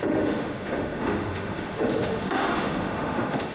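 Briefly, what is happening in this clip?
Metal tools and steel parts clinking and knocking during hand work on a motorcycle's chain-drive transmission.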